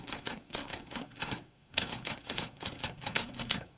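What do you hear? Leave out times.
Typewriter typing.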